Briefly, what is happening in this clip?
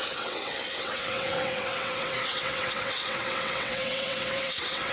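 Household vacuum cleaner with a narrow crevice tip running steadily, with a constant motor whine, as it sucks packed leaves out of a car's cabin air filter housing.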